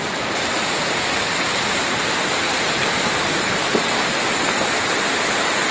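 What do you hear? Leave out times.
Muddy floodwater rushing fast and turbulent over a boulder-strewn riverbed, a steady roar of churning water, with a few faint brief knocks.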